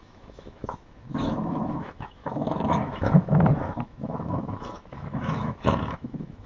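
Boxer puppies play-fighting, growling in repeated bouts from about one and a half seconds in, with a few short clicks of mouthing and snapping before and between.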